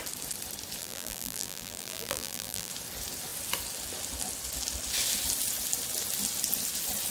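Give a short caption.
Halved boiled eggs frying gently in a little oil and chilli powder on a low flame.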